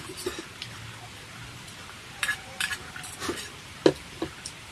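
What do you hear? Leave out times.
Close-up eating sounds: chewing and lip smacking over veg chow mein.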